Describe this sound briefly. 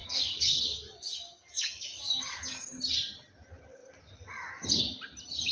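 Small birds chirping busily, many short high notes overlapping almost without a break.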